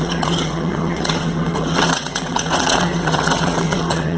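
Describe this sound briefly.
Crunchy kettle chips being chewed, with sharp crackly crunches.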